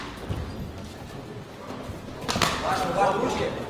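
Sharp slaps of strikes landing in a fight, one at the start and another about two and a half seconds in, followed by a brief shout in a large echoing hall.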